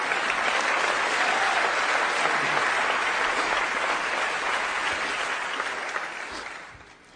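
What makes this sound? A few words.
audience applause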